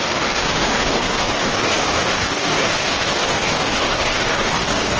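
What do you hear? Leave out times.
Hail mixed with heavy rain pelting the pavement and cars, up to golf-ball size: a dense, steady hiss.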